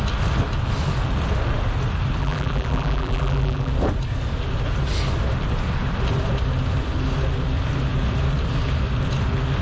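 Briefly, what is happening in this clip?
Steady low road rumble heard while riding.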